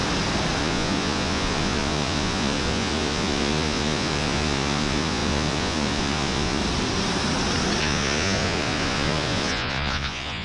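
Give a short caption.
A curtain of falling water pouring and splashing close over an action camera: a loud, steady rush of water.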